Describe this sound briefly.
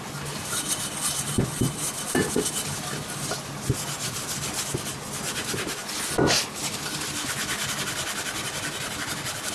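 A hard scraper scrubbing degreaser-softened grease and burnt-on carbon off the bottom of an upturned stainless-steel pot.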